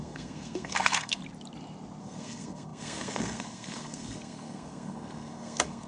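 Water sloshing and lapping against a small fishing boat, with a steady low hum underneath. A short clatter of sharp clicks comes about half a second in, and a single sharp click near the end.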